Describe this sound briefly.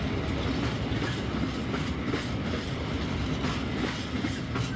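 Freight train wagons rolling past, the wheels clacking rhythmically over rail joints.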